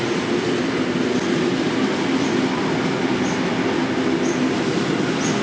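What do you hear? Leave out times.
Heritage Tait electric suburban train running past close by at speed.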